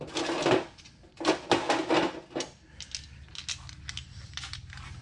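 Handling a shop rag and small metal parts on a metal tool cart: two stretches of rustling and crinkling, then a run of light clicks and ticks.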